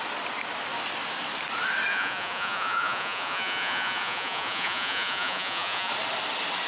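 Steady rushing hiss, with a few faint high chirps about two to three seconds in. It cuts out for about half a second near the end.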